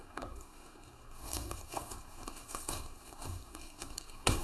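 Plastic shrink-wrap being torn and peeled off a trading card box, crinkling and crackling irregularly, with one sharp crack near the end.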